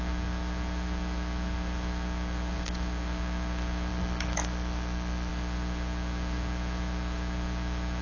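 Computer mouse clicks: a single click about two and a half seconds in, then a quick pair about a second and a half later, over a steady low electrical hum.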